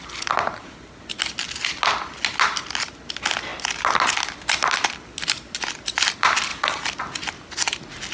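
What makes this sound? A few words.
plant pot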